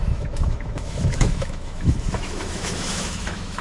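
A few knocks and handling noises as a person climbs out of a car, with a steady low wind rumble on the microphone.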